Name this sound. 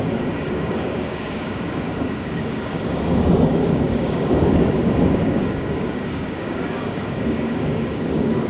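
thunder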